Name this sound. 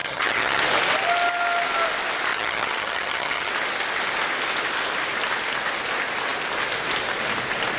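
applause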